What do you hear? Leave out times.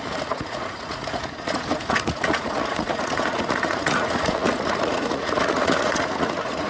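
Lectric XP 3.0 e-bike ridden over a rocky dirt trail: its 20-inch by 3-inch fat tyres crunch over gravel and the bike rattles and clicks over the bumps, over a steady hum.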